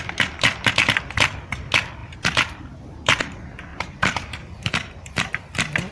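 Paintball markers firing in a game: many sharp pops at an irregular pace, some in quick strings of two or three shots.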